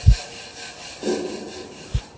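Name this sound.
hands rubbing table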